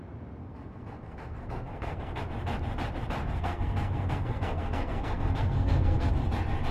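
Racing greyhounds galloping and panting hard in rhythm, about five beats a second, growing louder as the pack comes on, over a low rumble that builds.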